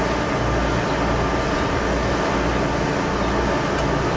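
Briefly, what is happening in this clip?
A steady machine drone with a low hum.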